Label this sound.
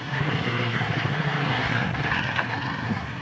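truck engine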